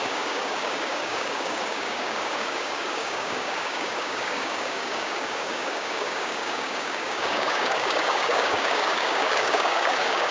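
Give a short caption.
Low outdoor background.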